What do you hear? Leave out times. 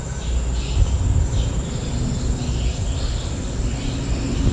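Outdoor garden ambience.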